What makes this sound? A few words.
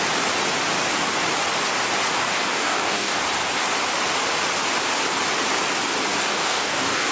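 rushing water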